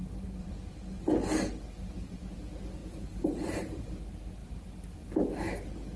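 Kitchen knife slicing through hot dog sausages onto a wooden cutting board: three cuts about two seconds apart, each a sharp knock of the blade on the board followed by a brief scrape.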